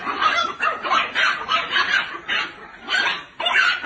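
An animal calling over and over in short calls, about three a second.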